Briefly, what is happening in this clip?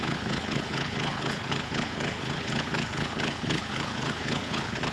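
Petrol snowblower engine running steadily while the machine throws snow, with a fast even engine pulse.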